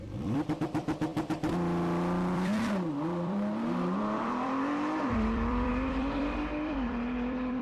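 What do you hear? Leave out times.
Ford GT's twin-turbo V6 idling.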